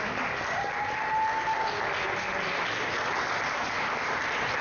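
Audience applauding steadily, with one brief high note about a second in that rises slightly and then holds.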